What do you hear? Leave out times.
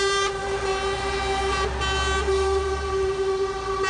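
Truck air horns sounding almost without pause as a convoy of truck tractor units drives past: one steady held note, broken now and then by short stuttering blasts, over the low sound of diesel engines running.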